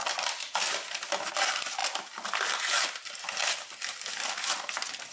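Sheet of paper crinkling and rustling as it is peeled off a heat-fused coroplast joint and crumpled in the hands, with irregular crackles throughout.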